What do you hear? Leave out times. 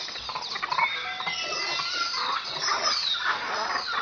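Many birds chirping and calling at once.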